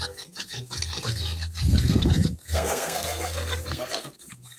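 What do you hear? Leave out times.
Metal spoon stirring a thick mixture of sweetened condensed milk and egg in a plastic bowl: light taps and scrapes.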